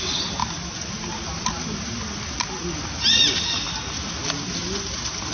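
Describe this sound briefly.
A few short, high squeaky animal calls over a faint outdoor background.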